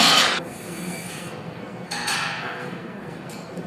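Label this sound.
barbell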